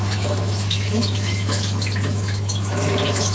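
Water trickling and dripping from a newly fitted Jollyfill toilet fill valve, let through a just-opened service valve to flush out whatever is in the supply pipe. Faint, irregular drips.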